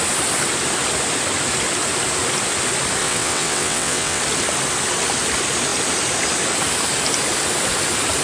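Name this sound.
running water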